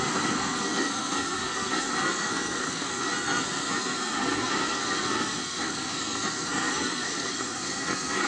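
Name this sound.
refrigerant release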